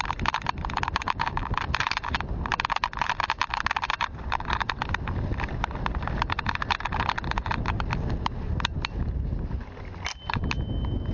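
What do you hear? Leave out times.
Riding a city bicycle over the street: dense, irregular rattling and clicking from the bike and its mounted camera, over a steady low rumble of wind on the microphone.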